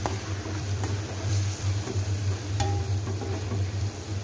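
Chopped onions and tomatoes sizzling in hot oil in a kadai while they are stirred, with two sharp clicks of the spoon against the pan.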